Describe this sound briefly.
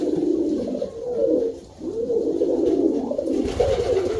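Several Alföldi-Körösi tumbler pigeons cooing continuously, their calls overlapping, with a few short rustling noises in between.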